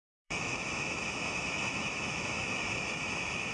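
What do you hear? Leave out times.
Mountain stream cascading over rock ledges into pools.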